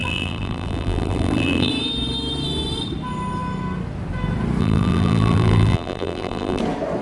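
Busy road traffic with car horns honking about two seconds in and a heavy vehicle engine running close by; the traffic sound drops off abruptly about six seconds in.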